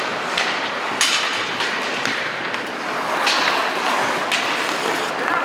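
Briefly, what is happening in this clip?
Ice hockey play.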